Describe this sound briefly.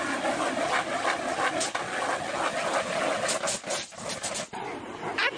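A hard water jet spraying onto the vinyl liner of an above-ground pool, washing off green algae grime, over a steady machine-like hum.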